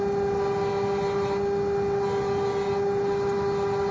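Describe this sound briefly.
Mac Afric bench grinder running steadily with a wire wheel spinning: a constant, even motor hum.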